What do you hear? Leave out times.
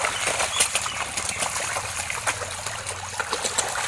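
Continuous splashing, gurgling and crackling of water churned by a dense school of hybrid magur (walking catfish) thrashing at the surface while feeding.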